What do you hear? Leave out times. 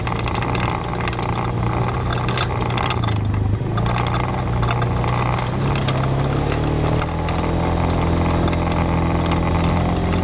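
Polaris RZR 570 side-by-side's single-cylinder engine running under way on a trail.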